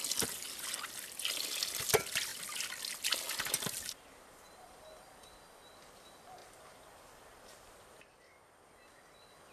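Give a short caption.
Running water pours over peeled onions being rinsed by hand in an aluminium basin of water.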